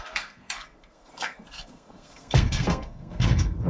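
A folding metal motorcycle loading ramp being handled: a few light clanks and rattles, then heavier metal thumps and clatter from about halfway through as it is moved against the truck's tailgate.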